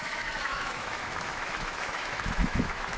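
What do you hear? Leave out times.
Audience in a large hall applauding steadily.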